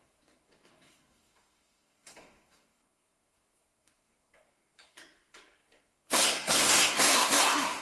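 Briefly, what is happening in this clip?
Pneumatic impact wrench hammering loose the strut-to-knuckle nuts.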